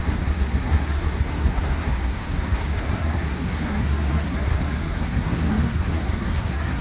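Steady outdoor background noise: an even hiss with a low rumble beneath and a few faint ticks, with no distinct sound standing out.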